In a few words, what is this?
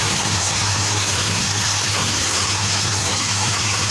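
boiling sauce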